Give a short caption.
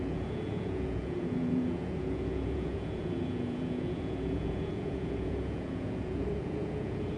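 Gillig low-floor city bus heard from inside the cabin, its engine running with a steady hum that wavers slightly in pitch.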